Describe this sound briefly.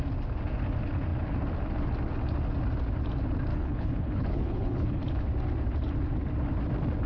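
Steady wind rush buffeting the microphone of a camera on a moving mountain bike, mixed with the rumble of its tyres on the track.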